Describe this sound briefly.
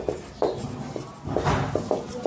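Marker pen writing block capitals on a whiteboard.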